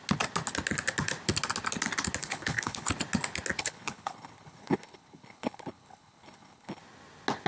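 Typing on a computer keyboard: a quick run of key clicks lasting about four seconds, then two sharp clicks close together near the end.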